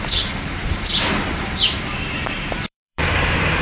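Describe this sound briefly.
A small bird chirping repeatedly.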